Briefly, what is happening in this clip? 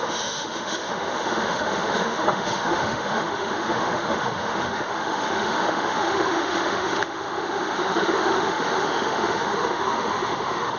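Steady background din of engines running, like motor traffic, with no single event standing out.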